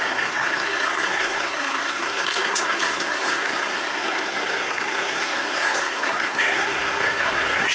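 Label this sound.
engine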